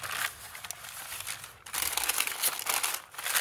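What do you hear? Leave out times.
Brown baking paper crinkling and rustling as it is handled and shaped by hand. The sound comes in irregular bursts with short pauses between them.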